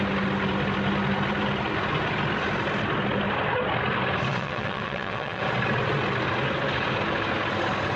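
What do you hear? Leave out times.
Truck engine running steadily to power a truck-mounted crane's hydraulics.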